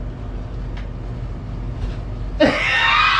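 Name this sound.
laughter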